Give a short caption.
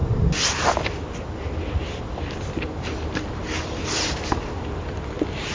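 Soft nylon rustling of a down jacket and tent fabric as a person moves.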